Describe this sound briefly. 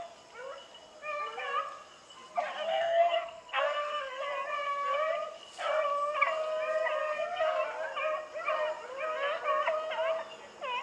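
A pack of beagles baying on a running chase, several dogs giving voice at once in overlapping howls.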